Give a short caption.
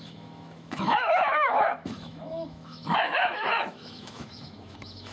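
Gordon Setter puppies yelping and whining in about five short bouts, each a high call that wavers up and down in pitch, the last one sliding downward.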